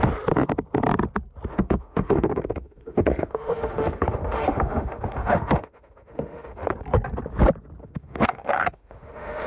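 Muffled underwater handling noise from a phone's microphone held under a pond's surface. There are irregular knocks, clicks and scraping mixed with rough water rumble, loud and uneven, with a brief lull a little past the middle.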